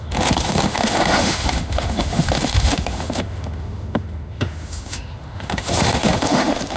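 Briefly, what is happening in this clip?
Bird seed tipped from a small metal trowel into a plastic tube feeder, making a rattling, crackling patter of seeds.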